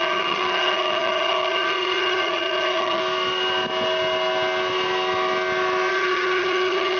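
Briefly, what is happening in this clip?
Robland D630 thickness planer starting up.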